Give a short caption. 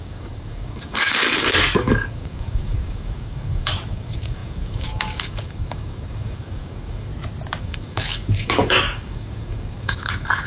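Hands handling small plastic toy containers and decorations up close: light clicks and taps.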